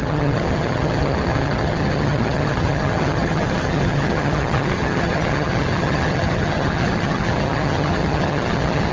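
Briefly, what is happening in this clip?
A car driving on a road: a steady low rumble of engine and tyre noise.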